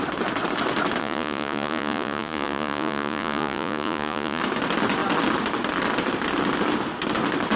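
Fireworks going off in a dense, continuous barrage, many bangs and crackles overlapping with no pause.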